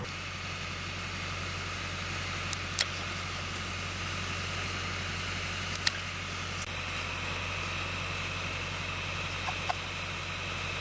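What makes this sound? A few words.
engine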